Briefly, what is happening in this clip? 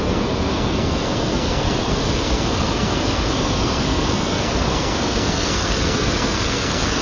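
Waterfall pouring steadily, a loud, even rush of falling water.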